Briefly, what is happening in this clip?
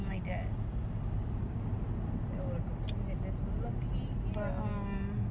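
Steady low road rumble of a moving car heard from inside the cabin, with short stretches of voice over it.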